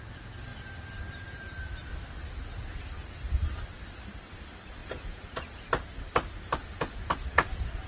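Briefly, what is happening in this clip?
Steady chirring of insects with a low rumble underneath.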